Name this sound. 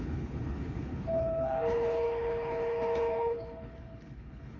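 train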